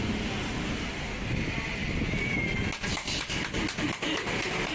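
Rapid hand claps, about five a second, starting about three seconds in.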